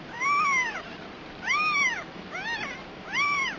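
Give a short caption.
Newborn Ragdoll kittens mewing.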